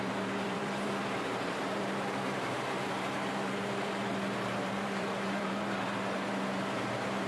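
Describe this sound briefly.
Diesel engine of a gooseneck roll-trailer tractor running steadily as it tows a loaded 62-foot roll trailer past, with a constant low drone.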